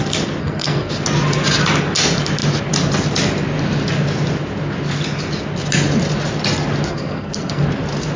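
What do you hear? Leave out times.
Small scissors snipping through a sheet of paper, cutting out a shape.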